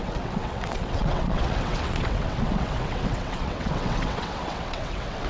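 Steady noise of a bicycle being ridden in the rain: tyres rolling on a wet path and wind rumbling on the microphone, with a few small knocks and a brief swell about a second in.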